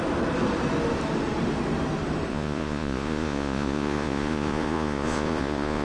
from the window, evening sounds of trafic and birds